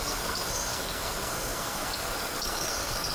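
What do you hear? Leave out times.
Bahama nuthatch giving high-pitched, squeaky chittering calls.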